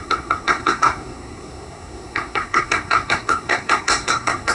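Small plastic loose-powder jar clicking rapidly as it is tapped and shaken, about five or six clicks a second, in two runs with a pause of about a second between them.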